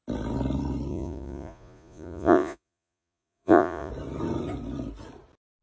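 A Great Dane growling in play, with two sudden loud outbursts about two and three and a half seconds in; the sound cuts out abruptly between them.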